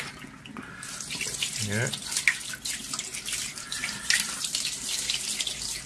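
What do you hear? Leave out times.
Tap water running and splashing onto a 12-inch telescope mirror in a kitchen sink as a hand spreads the water over the glass to rinse off dust and dirt.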